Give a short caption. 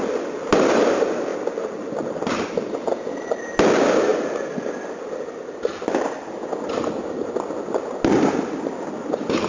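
Fireworks display: aerial shells bursting in a run of sharp bangs, each trailing off in a long echo, with lighter pops and crackle between.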